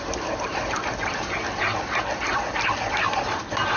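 Thick beer batter being stirred briskly in an enamel pot, with wet slapping strokes about three times a second as lumps are worked out. A sharper knock near the end.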